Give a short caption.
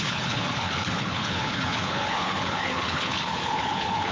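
John Deere 2038R compact tractor's diesel engine running as it drives into loose gravel and pushes its loader bucket into the pile, with scattered clicks of stones.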